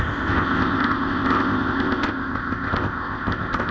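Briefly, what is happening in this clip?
Honda S2000's four-cylinder VTEC engine heard inside the cabin.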